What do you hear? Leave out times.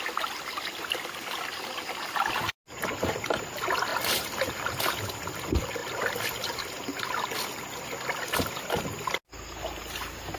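Water running from a pipe into a plastic basin, with hands splashing and sloshing in the water in irregular splashes.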